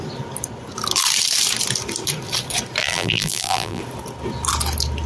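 A person biting into crunchy food and chewing it close to the microphone. There is a long crunch about half a second in, then several shorter crunches later.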